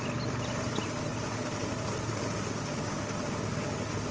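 A steady, constant low engine-like hum with an even hiss over it, unchanging throughout.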